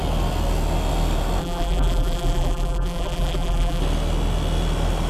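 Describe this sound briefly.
A small motor or engine running steadily and without a break close by.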